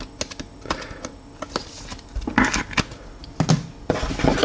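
Scattered light clicks and taps of small objects being handled, with sharper knocks about two and a half seconds in and a quick cluster of knocks near the end.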